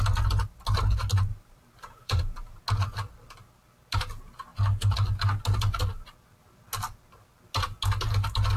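Typing on a computer keyboard: several short runs of rapid keystrokes with brief pauses between them.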